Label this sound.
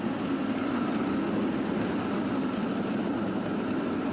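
street traffic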